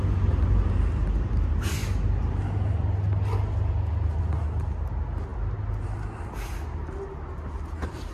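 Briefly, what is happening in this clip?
Outdoor ambience on a walk.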